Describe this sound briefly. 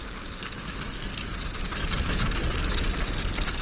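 Wind rushing over the microphone with tyres rolling over frozen, leaf-strewn dirt and the rattle of a 29er steel hardtail mountain bike on a fast descent.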